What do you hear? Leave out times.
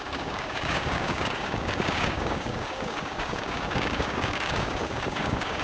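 Wind rushing over a bike-mounted camera's microphone while racing at speed, mixed with tyre and road noise.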